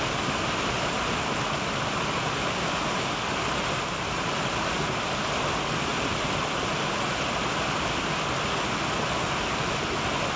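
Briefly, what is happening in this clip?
Small waterfall cascades on a woodland brook pouring over rocks into a shallow pool: a steady, even rush of falling and splashing water.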